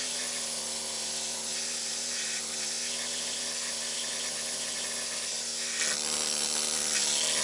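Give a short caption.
Central Pneumatic mini air needle scaler running steadily, its needles hammering flaky rust scale off a steel Jeep TJ frame.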